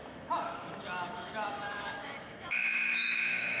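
Gym scoreboard buzzer sounding about two and a half seconds in and holding steady for over a second, marking the end of the first period of a wrestling bout. Before it come shouting voices.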